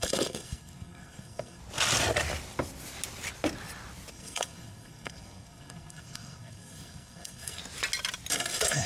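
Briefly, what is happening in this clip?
Loose junk clattering and scraping as it is rummaged through and pulled out.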